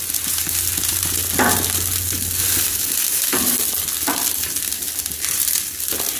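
Chicken breasts sizzling steadily on a copper grill mat over a hot gas grill, with a few short clicks and scrapes from metal tongs as the pieces are turned.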